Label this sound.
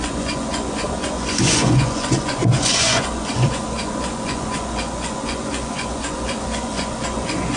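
hand handling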